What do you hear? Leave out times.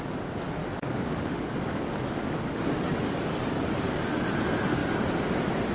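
Strong wind buffeting the microphone.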